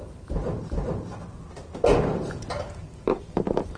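A small flathead screwdriver pries the spade wire terminals off an electric dryer's thermal cutoff. A sharp snap comes about two seconds in as a terminal pops off, and a few smaller clicks follow near the end.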